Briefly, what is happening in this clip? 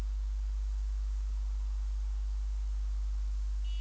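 A loud, steady low hum runs throughout.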